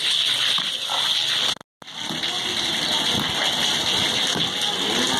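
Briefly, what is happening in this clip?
Hand digging in dirt and broken rubble.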